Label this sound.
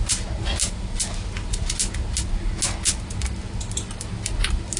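desoldering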